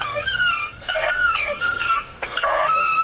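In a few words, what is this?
beagle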